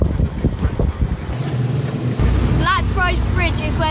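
Italian wooden speedboat's engine running under way, with wind buffeting the microphone in irregular low thumps. After a cut, the engine hum is steady, and a boy's voice comes in near the end.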